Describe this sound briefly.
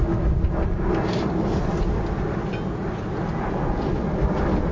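Continuous low rumble.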